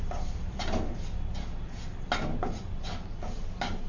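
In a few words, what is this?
spatula stirring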